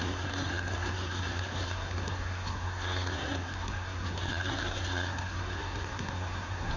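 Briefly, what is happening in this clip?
Steady low hum of room noise.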